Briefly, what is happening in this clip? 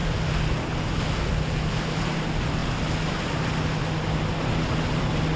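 A water taxi's Yamaha outboard motor running with a steady low hum as the boat passes, over the rushing hiss of its wake, with wind buffeting the microphone.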